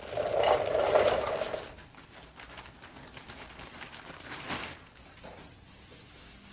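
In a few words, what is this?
packaging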